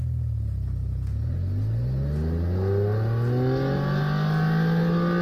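Fuel-injected dune buggy engine accelerating hard at full throttle, its pitch rising steadily from about one and a half seconds in and levelling off near the end. This is a tuning pull whose data the autotune uses to correct the engine's fuel table.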